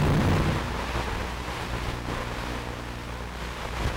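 QX80 micro quadcopter in flight, heard as a steady rushing, wind-like hiss with a low hum beneath it. It is loudest in the first second.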